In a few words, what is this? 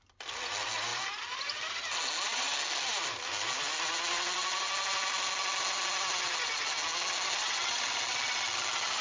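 electric drill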